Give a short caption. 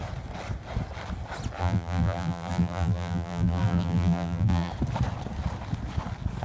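Hoofbeats of a ridden horse on a dirt arena: dull, low thuds in a quick, uneven rhythm.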